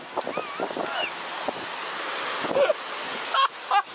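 Rushing, splashing water as a motorboat runs fast close to the bank, throwing up spray, with wind buffeting the microphone.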